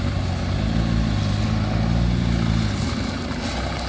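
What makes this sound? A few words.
vehicle engine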